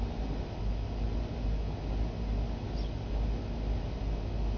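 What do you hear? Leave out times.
Two Goodman outdoor air-conditioning condenser units running together: a steady compressor hum and fan rush, with a slow regular pulsing in the hum.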